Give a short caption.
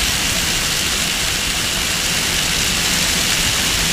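Steady rushing noise of a flexwing microlight trike in cruise flight, wind and engine blended into an even hiss.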